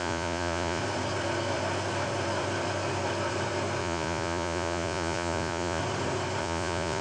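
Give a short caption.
Milling machine's indexable-insert face mill taking a facing cut across a metal block.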